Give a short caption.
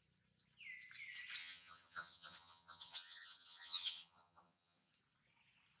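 High-pitched animal calls: a few chirps.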